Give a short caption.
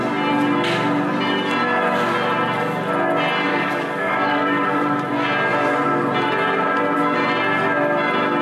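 Several church bells ringing together in a full peal, a continuous clang of many overlapping tones: a test ringing of the bells as they go back into service.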